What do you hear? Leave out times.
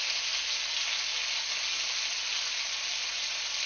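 Masala-marinated chicken pieces frying in hot oil on a pan, a steady sizzle throughout.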